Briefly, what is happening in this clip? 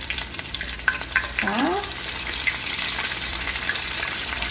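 Hot oil in a cast iron skillet sizzling and crackling steadily around buttermilk-and-flour-battered chicken pieces freshly dropped in to fry.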